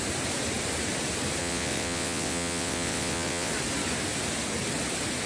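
Steady rushing of a waterfall and stream cascading over rocks.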